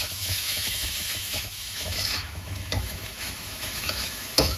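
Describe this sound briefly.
Minced pork sizzling in a hot oiled wok while a metal spatula chops and scrapes it apart in quick, repeated strokes.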